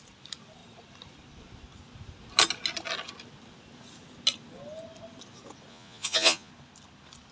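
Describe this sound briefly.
A person eating close to the microphone.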